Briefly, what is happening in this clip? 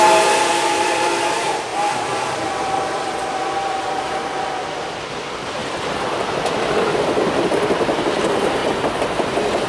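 RBMN 425, a 4-6-2 Pacific steam locomotive, blows its steel Reading six-chime whistle in long blasts as it approaches and passes.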